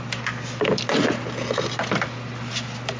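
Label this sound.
plastic parts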